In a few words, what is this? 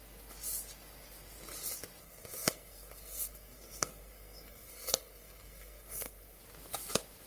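photocards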